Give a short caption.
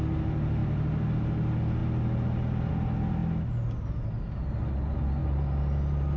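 Freightliner Classic XL semi truck's 12.7-litre Detroit Diesel engine pulling under load, with a high turbo whistle climbing slowly in pitch.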